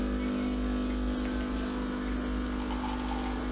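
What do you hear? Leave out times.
DeLonghi Dedica espresso machine's vibratory pump buzzing steadily as it pulls a double espresso, coffee running into a glass mug. The machine has just been cleaned and runs smoothly.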